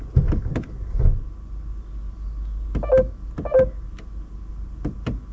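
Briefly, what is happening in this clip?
Irregular clicks and taps of a car's interior controls being worked, over a low steady hum.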